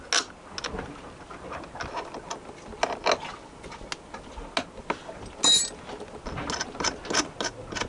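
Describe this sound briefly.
Scattered metallic clicks and taps of hand tools working on a starter battery as it is fitted: a webbing strap is tightened around it and its terminal clamps are fastened with pliers and a spanner.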